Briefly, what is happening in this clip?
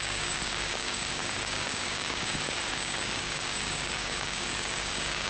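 Steady hiss and low hum of an old film soundtrack, with a faint steady high whistle and a couple of faint ticks; no sound of the work itself stands out.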